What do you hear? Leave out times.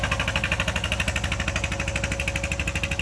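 Small wooden fishing boat's inboard engine running steadily close by, a fast, even beat.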